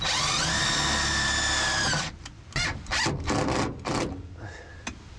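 Cordless Ridgid drill driver running in one steady pull of about two seconds, its whine dipping as it stops, then several short trigger bursts, driving a screw to fasten a cable clip to a car's underbody.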